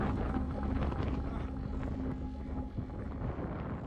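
Wind buffeting the microphone: a loud, dense low rumble, with a faint steady hum underneath.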